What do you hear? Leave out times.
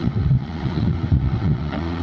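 Kobelco SK200 excavator's diesel engine running under load while it works.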